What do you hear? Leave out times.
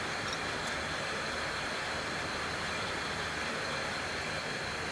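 Bottling-line conveyor of glass beer bottles running: steady dense mechanical noise with a high steady whine.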